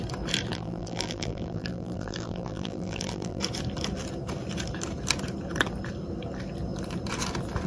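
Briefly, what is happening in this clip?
A cat chewing dry kibble: faint, irregular crunches and clicks.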